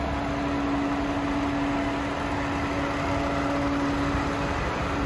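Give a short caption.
DAF CF440 tractor unit's Paccar 440 bhp Euro 6 diesel engine idling steadily, a low rumble under a steady hum.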